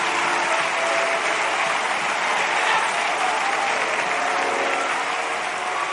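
A large church congregation applauding steadily, many hands clapping at once.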